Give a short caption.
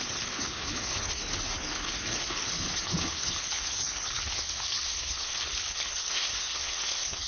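Hanwoo beef steak and king oyster mushrooms sizzling steadily on a hot stone grill plate.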